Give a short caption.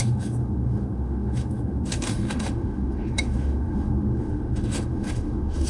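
Scattered light clicks and ticks of a utensil and food against an enamelled cast iron pot as pieces of marinated fish are laid on cabbage.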